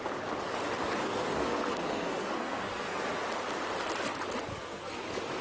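Calm sea water lapping and sloshing close to the microphone, a steady wash of noise with a few small splashes.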